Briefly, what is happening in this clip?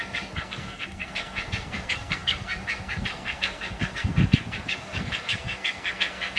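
Great egret chicks in the nest giving a rapid, continuous ticking chatter of begging calls at feeding time.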